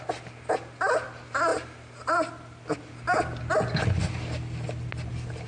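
Young Labrador retriever puppy whimpering: a run of short squeaks, each rising and falling in pitch, about two a second, which stop about four seconds in.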